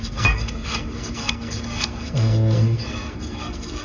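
Steam radiator's union nut being hand-threaded onto its doped threads: light scraping and small metallic clicks of the threads and gloved fingers. A brief low hum, about half a second long, comes a little past halfway.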